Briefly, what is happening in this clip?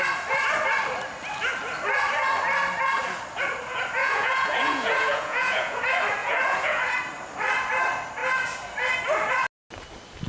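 A pack of hunting dogs yelping and barking excitedly, many high-pitched overlapping yelps in quick succession.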